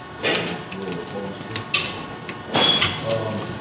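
Scattered metallic clinks and knocks from a long torque wrench and socket being worked on the steel bearing cap bolts of a differential third member. The loudest, a short ringing clink, comes a little under three seconds in.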